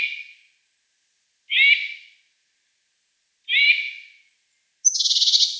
Sound effects > Animals
eurasian nuthatch alarm call
Eurasian nuthatch (aka. wood nuthatch, nuthatch) alarm call. Location: Poland Time: November 2025 Recorder: Zoom H6 - SGH-6 Shotgun Mic Capsule
alarm, alarm-call, bird, call, eurasian-nuthatch, isolated, nuthatch, wood-nuthatch